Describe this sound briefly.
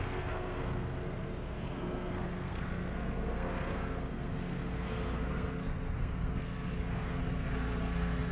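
Medical helicopter flying overhead: a steady drone of rotor and turbine engine with a layered hum.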